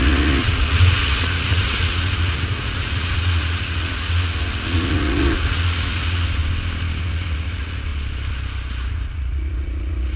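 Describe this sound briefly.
Off-road dirt bike engine running on a trail ride, revving up and easing off again and again as the rider works the throttle and gears, over a steady rushing noise.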